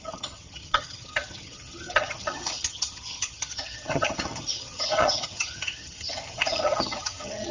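A metal spoon scrapes and taps in the round cups of an electric egg pan as quail eggs are turned and lifted out, making many small irregular clicks. Under it is a faint steady sizzle of the eggs frying.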